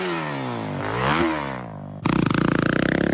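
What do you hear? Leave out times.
Dirt bike engine revving, its pitch sweeping up and down several times as the throttle is blipped while the bikes are airborne on freestyle motocross jumps.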